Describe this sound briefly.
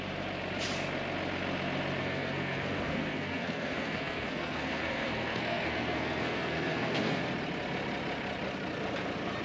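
Mercedes-Benz Unimog truck's diesel engine running as it pulls out and drives past, its pitch rising and falling as it moves off.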